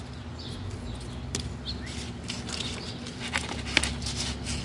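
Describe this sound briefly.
Hand trowel scraping and tossing loose garden soil into a plastic pot to backfill around a transplanted tomato, in short scuffs and rustles with a few sharp clicks.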